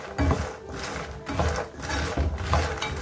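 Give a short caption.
Wooden spatula stirring puffed lotus seeds (makhana) in a non-stick pan, the light seeds rattling and rolling against the pan in repeated, irregular strokes.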